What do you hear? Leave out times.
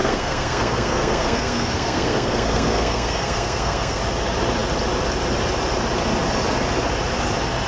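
Semi-tractor's diesel engine running steadily at low speed while the tractor-trailer backs into a parking spot.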